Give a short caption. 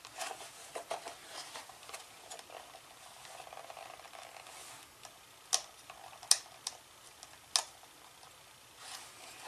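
Thin blade scraping and picking at old stitching in a leather holster, cutting the threads, with leather rustling and scattered sharp ticks.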